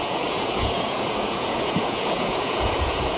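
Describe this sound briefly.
River swollen with spring flood water rushing steadily, a continuous even noise of fast-flowing water.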